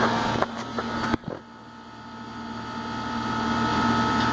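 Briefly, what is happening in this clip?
A steady low mechanical hum.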